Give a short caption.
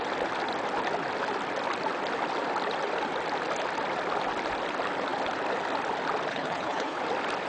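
Small snowmelt mountain stream running over rocks, heard close up: a steady, even rush of water.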